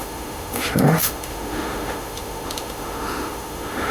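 A metal pocket clip is being worked onto a small aluminium keychain flashlight. There is one sharp click about a second in, and faint handling noise for the rest.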